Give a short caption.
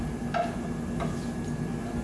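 A chef's knife chopping fresh basil on a wooden cutting board in a few sharp knocks.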